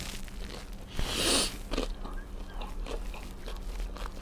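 Close-up chewing of a bite of chicken samosa, with small wet mouth clicks and crunches throughout. There is one louder noisy rush a little under a second long about one and a half seconds in.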